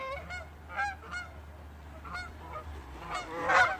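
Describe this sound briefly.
A flock of Canada geese honking in flight overhead.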